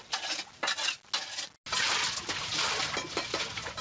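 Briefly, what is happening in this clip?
Sharp clinks and knocks of bricks and stones being handled and set in place by hand, in a rapid irregular scatter.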